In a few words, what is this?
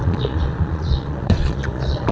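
cat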